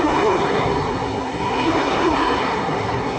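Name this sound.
train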